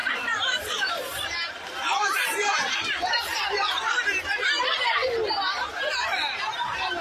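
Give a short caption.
Crowd chatter: many voices talking at once in a continuous, overlapping babble, with no single speaker standing out.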